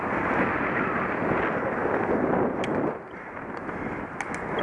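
Wind buffeting the microphone of a camera on a moving bicycle: a steady rushing noise that eases briefly about three seconds in, with a few light ticks.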